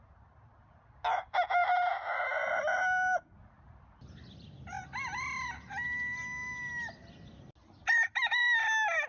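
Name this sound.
rooster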